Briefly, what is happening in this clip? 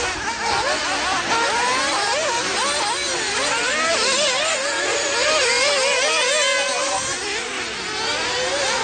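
Several nitro RC off-road race cars' small two-stroke glow-fuel engines revving together. Their high-pitched whines rise and fall constantly as the cars accelerate and back off around the track.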